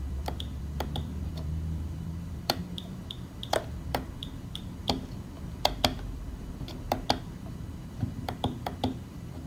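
Small tactile push buttons on an FPV goggle receiver module being pressed repeatedly by a finger: a couple of dozen short, sharp clicks at an uneven pace, as the receiver is stepped from channel to channel. A faint low hum runs under the first few seconds.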